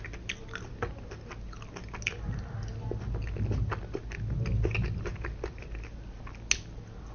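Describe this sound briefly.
Close-miked biting and chewing of a chicken tikka wrap with crisp lettuce, with many small crunches and mouth clicks all through.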